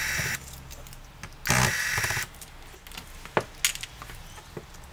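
Small electric screwdriver whirring in short runs: briefly at the start, then louder about two seconds in, followed by a few sharp clicks.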